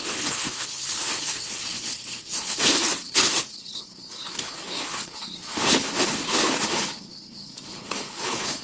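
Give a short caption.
Irregular rustling and tearing sounds in uneven bursts with short pauses, over a steady high insect drone.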